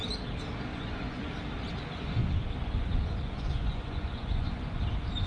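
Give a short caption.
Wind buffeting the microphone.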